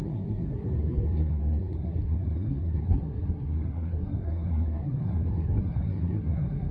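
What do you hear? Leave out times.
Steady cabin noise inside an Airbus A320 on descent: a deep, even rumble of the engines and airflow through the fuselage.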